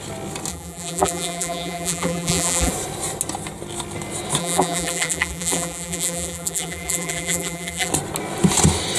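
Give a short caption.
Small plastic Sembo building bricks, Lego-compatible, clicking and tapping as they are handled and pressed together by hand: sharp clicks at irregular intervals with light rubbing and scraping between them.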